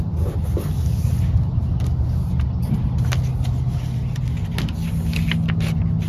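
Paper rustling and crinkling in short, scattered clicks and crackles as a paper template is handled and its middle piece torn out, over a steady low hum.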